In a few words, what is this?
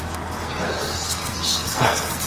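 dog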